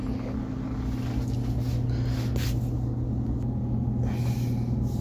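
Steady low hum of the room, with a few faint rustles of handling.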